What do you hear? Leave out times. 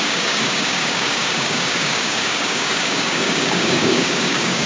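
Steady rain falling in a forest.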